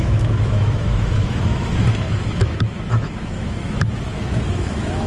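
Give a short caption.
Wind rushing over the camera microphone and tyre noise from a road bicycle riding at speed in a group.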